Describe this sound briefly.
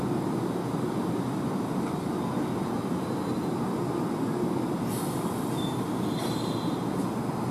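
Nankai 50000 series rapi:t electric train standing at the platform over a steady low hum.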